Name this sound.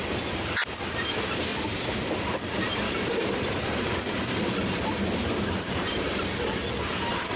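freight train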